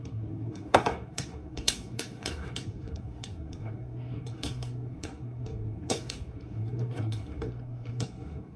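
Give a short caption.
Mahjong tiles clacking on the table during play: sharp clicks at irregular intervals, some in quick pairs.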